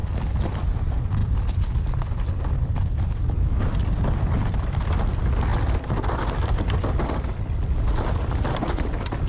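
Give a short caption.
Downhill mountain bike ridden down a dirt forest trail, heard from a helmet or chest camera.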